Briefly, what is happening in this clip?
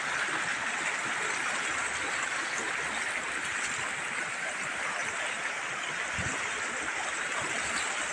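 River rapids.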